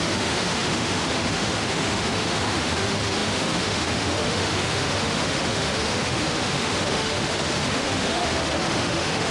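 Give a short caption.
Borhill (Bophill) waterfall pouring into its plunge pool close by: a dense, steady rush of falling water that never lets up.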